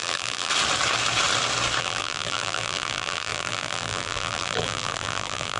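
Plastic spatula stirring and fluffing just-cooked vegetable pulao in a metal pot, a steady crackly hiss that fades toward the end, with a light knock about four and a half seconds in.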